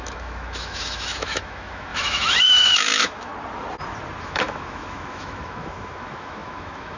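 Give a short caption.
Worx cordless drill driving deck screws into stacked pallet-wood slats.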